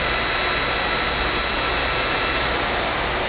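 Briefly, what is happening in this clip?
Park Industries Voyager CNC bridge saw with its arbor running: the stone-cutting blade spins steadily with its cooling water on, a continuous whir with a faint steady high whine.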